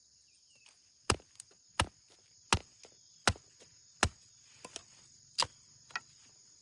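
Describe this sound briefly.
Machete chopping a wooden stick against a log.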